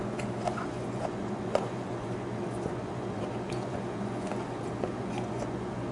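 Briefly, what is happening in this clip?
A person chewing a mouthful of fermented skate (hongeo): soft, wet chewing with a few sharp clicks, over a steady low hum.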